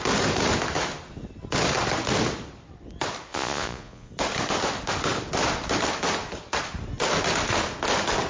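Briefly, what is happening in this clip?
Strings of firecrackers going off in rapid runs of sharp bangs, with a few short breaks.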